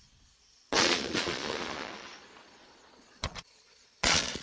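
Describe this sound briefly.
1.75-inch aerial ball shells fired one after another.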